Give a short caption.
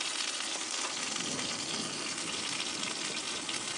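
Breaded cod fillets frying in about a quarter inch of hot olive oil in a cast iron skillet: a steady sizzle with many small crackles throughout.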